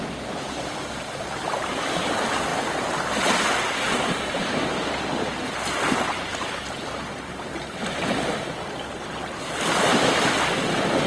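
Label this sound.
sea waves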